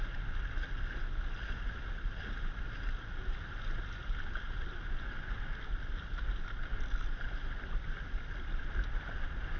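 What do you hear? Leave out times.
RS100 sailing dinghy under way: a steady hiss of water rushing past the hull, with uneven low rumbling from wind on the camera microphone.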